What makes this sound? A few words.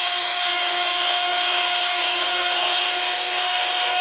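hole cutter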